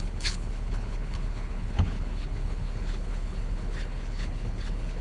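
Socket ratchet clicking a few times on a rocker-cover bolt of a Rotax aircraft engine as the cover is taken off, with a single sharp metal knock about two seconds in, over a steady low hum.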